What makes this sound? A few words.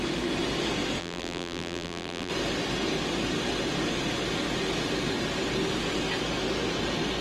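torch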